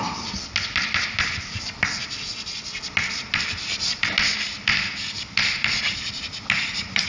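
Chalk writing on a blackboard: irregular sharp taps and light scratches as letters are chalked out.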